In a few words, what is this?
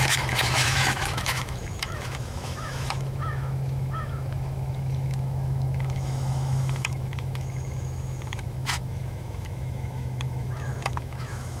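camera handling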